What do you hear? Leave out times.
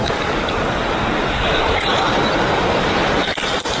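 Steady wash of surf and wind on the beach, with a few light clicks and taps as a fish is handled at the esky and laid on a plastic measuring ruler.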